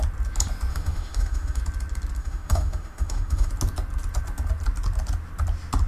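Typing on a computer keyboard: irregular keystrokes in short runs, over a low steady hum.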